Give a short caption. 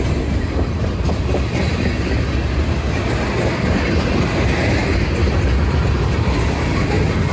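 Freight cars of a passing mixed freight train rolling by close up.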